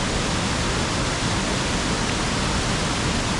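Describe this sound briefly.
Rhine Falls: a loud, steady rush of heavy falling water, one unbroken wall of noise.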